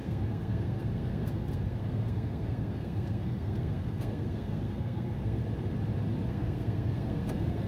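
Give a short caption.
Cabin noise of an Embraer E175 taxiing: a steady hum from its General Electric CF34 turbofan engines over a low rumble, with a faint steady whine on top.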